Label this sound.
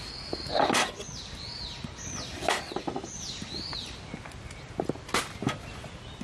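knife chopping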